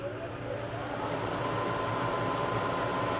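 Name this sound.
milling machine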